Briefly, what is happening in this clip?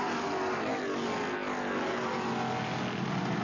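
Super Street stock cars racing in a pack, several engines running hard at once.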